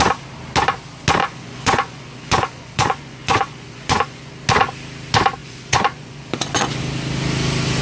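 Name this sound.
cleaver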